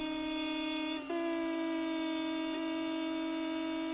Sound inside the rail plus a displaying hoverfly
A contact mic pick up sounds and vibrations inside anything it is attached to - here a rail on a train track. It was an amazing piece of luck that a hoverfly chose the mic to land and perform its mating display (the hum slowly rising in pitch).
9 July, ~09:00